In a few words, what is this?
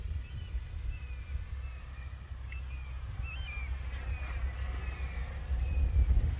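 wind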